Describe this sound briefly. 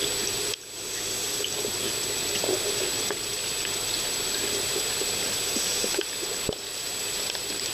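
Underwater ambience picked up by a camera in its housing: a steady watery hiss scattered with sharp clicks and crackles, broken by two brief drop-outs.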